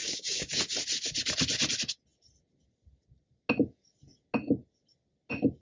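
Ink-loaded calligraphy brush scrubbing rapidly across paper in quick back-and-forth strokes for about two seconds, then three brief separate strokes about a second apart.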